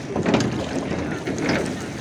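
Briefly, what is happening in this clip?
Small waves of lake water lapping and splashing in uneven surges.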